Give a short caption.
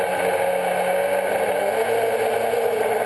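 Quadcopter's electric motors and propellers whirring, loud and steady, heard from the camera on board the drone. The pitch dips and rises several times as the motor speed changes.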